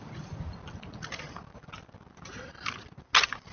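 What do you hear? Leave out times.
Footsteps crunching on grass and gravel beside railway tracks at a walking pace.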